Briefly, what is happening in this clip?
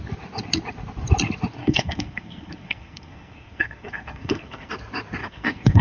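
A dog gnawing and biting at a young tree's trunk: scattered clicks and scrapes of teeth on bark.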